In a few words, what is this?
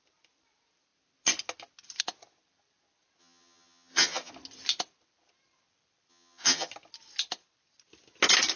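soldering work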